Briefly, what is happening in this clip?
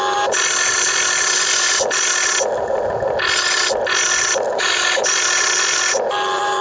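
Huina remote-control wheel excavator's electric gear motors whirring and grinding in short spells that start and stop as the boom, arm and bucket move and the upper body swings.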